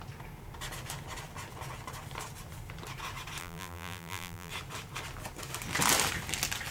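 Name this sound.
plastic bag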